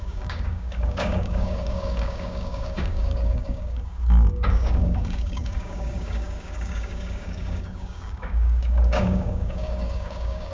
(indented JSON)
{
  "title": "Arivaca Desert (Arizona) - Windmill screaming in the desert",
  "date": "2021-08-16 18:00:00",
  "description": "A windmill in the desert of Arizona is screaming while the wind is coming. Those windmills are used to pump water, in order to give water to cattle or wild animals for hunting. The screaming is produced naturally by the central mast on a piece of wood (part of the windmill).\nRecorded during a scouting for an upcoming sound art project in Arizona (to be done in 2022).\nMany thanks to Barry, Mimi and Jay for their help.\nRecorded by a Sound Devices MixPre6\nWith a MS Schoeps Setup CCM41 + CCM8 in a Zephyx windscreen by Cinela, and a Geofon by LOM (for the metallic sounds)\nSound Ref: AZ210816T005\nRecorded on 16th of August 2021\nGPS: 31.625619, -111.325112",
  "latitude": "31.63",
  "longitude": "-111.33",
  "timezone": "Pacific/Honolulu"
}